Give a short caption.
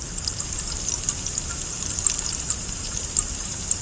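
Tall bamboo rainstick standing upright, its filling trickling down inside as a faint, continuous patter of tiny ticks.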